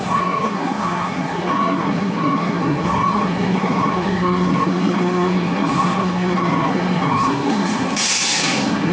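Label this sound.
truck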